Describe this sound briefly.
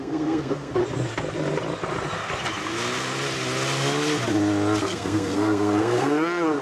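Citroën DS3 rally car's engine revving hard as it drives past, its pitch climbing and dropping several times through gear changes and lifts off the throttle.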